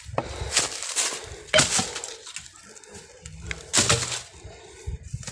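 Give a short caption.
Footsteps walking on a forest path.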